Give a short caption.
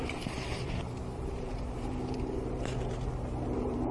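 A steady low mechanical drone.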